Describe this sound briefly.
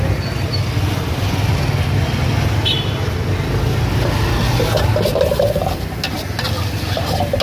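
Metal ladle stirring gobi manchurian in a steel wok on a gas burner, with frying sizzle and a steady low rumble underneath.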